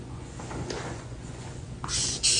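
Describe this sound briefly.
Felt-tip marker scratching across flip-chart paper in quick zigzag strokes, drawing spiky lines.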